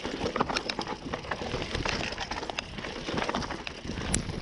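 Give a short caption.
Mountain bike clattering down a rocky, gravelly singletrack: tyres crunching over loose stones and the bike rattling with many quick knocks, over a low rush of wind on the microphone.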